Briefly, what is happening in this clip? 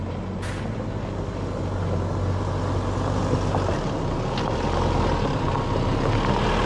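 A four-wheel drive climbing a rocky dirt track toward and past the camera: its engine hum grows steadily louder as it approaches and is loudest as it goes by, with tyres crunching and ticking over loose stones.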